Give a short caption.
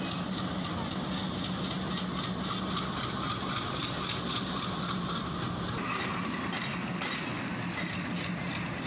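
Bangladesh Railway BED-30 broad-gauge diesel-electric locomotive running as it moves along the yard tracks: its diesel engine gives a steady low hum, with rail and wheel noise over it.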